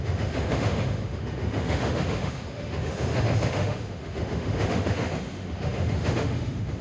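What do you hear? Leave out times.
Double-stack intermodal train's container well cars rolling past close by: a steady low rumble with the wheels clicking over the rail joints in an even, repeating rhythm.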